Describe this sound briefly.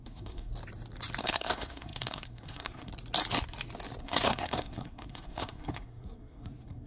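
A sealed Upper Deck X-Files trading-card pack torn open by hand.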